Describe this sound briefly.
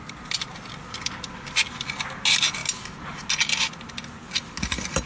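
Scattered small metal clicks and clinks from a concealed cabinet hanging bracket being handled: its metal hook and wall plate tapping against each other and the plastic housing.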